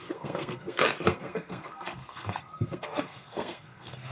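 Corrugated cardboard box flaps being pulled open and handled, with irregular scraping and rustling and a louder crackling scrape about a second in.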